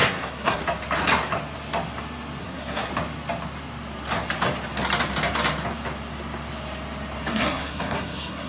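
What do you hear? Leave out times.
JCB crawler excavator's diesel engine running steadily while it digs soil, with scattered metal clanks and scrapes from the bucket and boom.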